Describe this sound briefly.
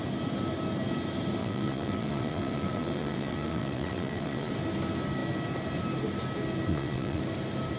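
Steady airport drone with a constant multi-tone whine, typical of distant aircraft engines or ground power units running.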